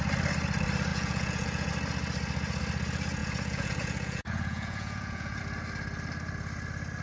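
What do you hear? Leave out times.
John Deere Gator utility vehicle's engine running steadily as it tows a seeder past.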